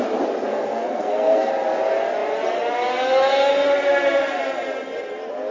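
A motor vehicle engine going by, its pitch rising and then falling over a few seconds.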